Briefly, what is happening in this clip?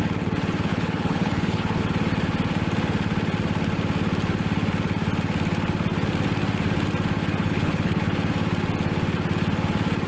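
A vehicle's engine running steadily at a constant speed while it is driven along, an even drone with no change in pitch.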